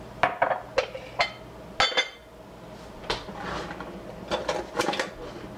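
Stainless steel cookware clinking and knocking on the stovetop: a scattered series of sharp metallic clinks, one ringing briefly about one and a half seconds in.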